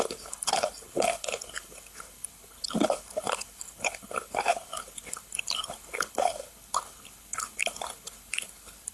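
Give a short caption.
Close-miked eating of a thick brown paste with pieces of calabash chalk (ulo) in it, taken from the fingers: wet, sticky chewing with crunches and irregular mouth clicks.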